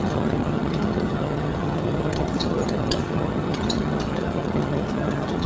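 Small metal clicks and snips of pliers working the steel wire strands on a truck tyre's sidewall, a few sharp clicks in quick succession about halfway through, over a steady background noise.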